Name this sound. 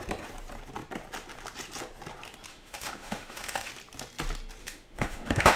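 foil wrapper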